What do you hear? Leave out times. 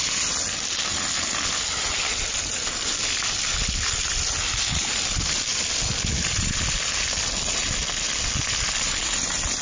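Water spraying from a garden hose onto soil, a steady hiss and splash as it pools on the ground.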